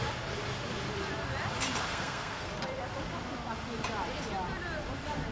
Place de l'Hôtel de ville, Aix-en-Provence - market setup
the flower market is beeing set up
(PCM D50)